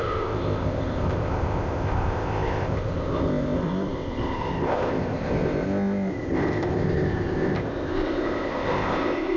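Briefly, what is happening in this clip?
Holden Torana touring car's V8 racing engine at full throttle, heard from inside the cabin.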